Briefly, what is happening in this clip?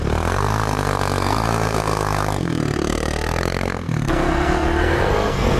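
Off-road motorcycle engine revving again and again, the pitch rising and falling with each twist of the throttle as the bike works through deep mud.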